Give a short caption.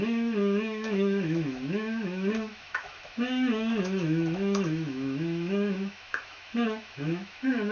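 A man humming a tune in a few phrases with short breaks between them, with a few sharp clicks of laptop keys.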